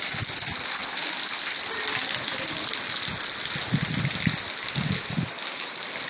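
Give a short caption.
Small waterfall splashing onto rocks: a steady hiss of falling water.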